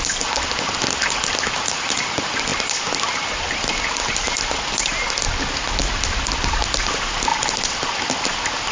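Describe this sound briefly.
Wood campfire crackling, with scattered sharp pops and snaps over a faint steady hiss.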